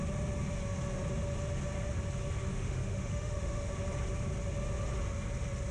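FPV quadcopter's motors whining at one steady pitch over a dense low rumble.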